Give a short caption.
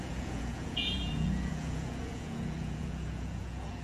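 A steady low mechanical hum.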